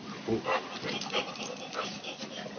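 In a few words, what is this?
dog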